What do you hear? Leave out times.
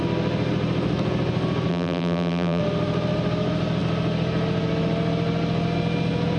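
KiHa 120 diesel railcar's Komatsu diesel engine pulling hard under acceleration. Its low note holds steady while several whines climb slowly and evenly in pitch as the railcar gathers speed.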